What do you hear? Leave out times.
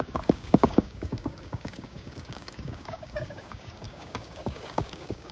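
Hoofbeats of several horses on a dirt trail as they pass close by one after another.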